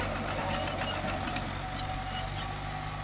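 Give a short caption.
Mini bulldozer engine running steadily, with frequent sharp clicks over it.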